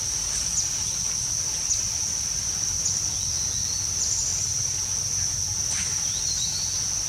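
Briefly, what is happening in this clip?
Insects droning steadily at one high pitch, over a low rumble, with a few short faint chirps now and then.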